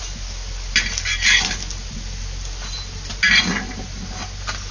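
Steel spatula scraping a black iron frying pan and clinking against a steel plate as fried pumpkin-flower fritters are lifted across. It comes as a few short scrapes and clinks, the sharpest about three and a half seconds in.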